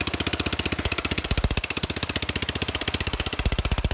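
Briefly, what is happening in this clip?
Wheel Horse 856 garden tractor's 8 hp Kohler single-cylinder engine being started.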